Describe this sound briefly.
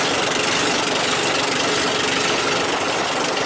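Engine of a motorised outrigger boat running steadily while underway, a constant loud drone with a steady hum.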